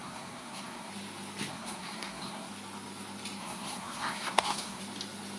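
Steady low hum and hiss of running reef aquarium equipment, with a few faint ticks and one sharp click about four and a half seconds in.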